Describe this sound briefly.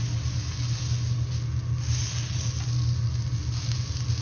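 Food sizzling on a teppanyaki iron griddle, a steady frying hiss that flares louder a few times, over a steady low hum.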